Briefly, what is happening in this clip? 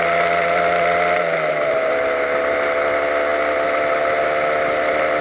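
Honda NSR150's two-stroke single-cylinder engine running while riding.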